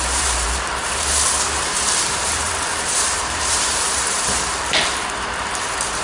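Tint brush spreading wet hair-dye paste through hair and scooping it from a mixing bowl: soft squishing, swishing strokes, with one sharp tick about four and a half seconds in.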